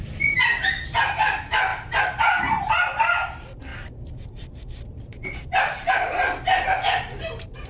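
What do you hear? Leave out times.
A dog barking in three bouts of rapid, repeated barks, with light sharp taps of a knife on a plastic cutting board as raw chicken is cut.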